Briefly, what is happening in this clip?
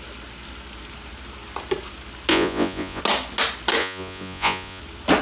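A cooking utensil stirring and scraping in a stainless steel frying pan, clinking against the metal over a faint sizzle of frying food.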